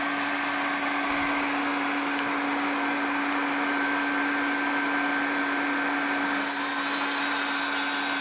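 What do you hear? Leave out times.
Handheld angle grinder with a sanding disc abrading an HDPE geomembrane around a patch, roughening the surface before extrusion welding; its pitch dips and recovers as it is pressed on and lifted.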